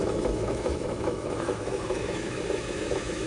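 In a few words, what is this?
potter's wheel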